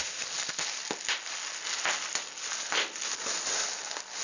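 Bubble wrap being squeezed and twisted by hand: bubbles popping in an irregular run of sharp snaps, with the plastic sheet crinkling in between.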